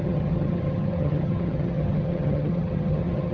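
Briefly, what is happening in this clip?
Cabin noise inside an Embraer E190 on the ground, its GE CF34 turbofan engines running at idle thrust. It is a steady hum and rush with a steady whine, and it holds level throughout with no spool-up.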